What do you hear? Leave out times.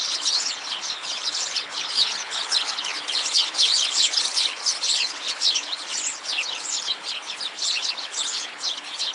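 A flock of house sparrows chirping: many short, high chirps overlapping without a pause.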